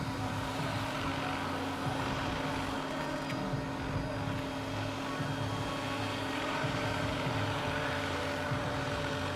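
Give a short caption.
Large-scale electric RC model helicopter (Vario AS350 Écureuil) in flight: a steady whine from the electric drive over the uneven low chop of the rotor blades.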